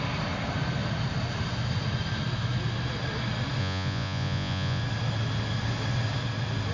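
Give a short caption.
Saab Viggen's Volvo RM8 turbofan running at ground idle on the flight line: a steady jet roar with a high, even whine.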